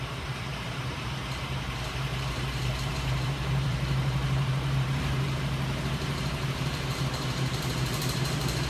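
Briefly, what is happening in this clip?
Home-built rocker-and-flywheel 'magnet engine' rig, driven by a small electric motor, running with a steady low hum.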